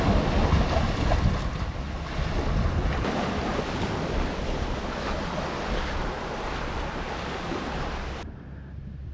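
Small sea waves washing onto a rocky, sandy shore, with wind buffeting the microphone. Near the end the sound turns quieter and duller.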